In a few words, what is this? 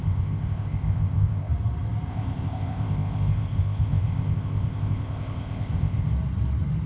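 electric train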